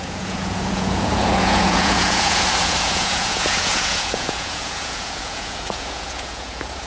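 A vehicle passing by: a rushing noise that swells over about two seconds and then fades away.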